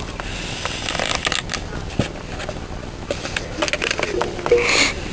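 Packaging being handled close to the microphone: irregular clicks, taps and crinkly rustles from the iPod box's contents and plastic wrap being moved about, with a few sharper knocks.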